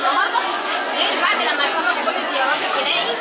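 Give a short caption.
Crowd chatter: many people talking over one another at once, a steady jumble of voices.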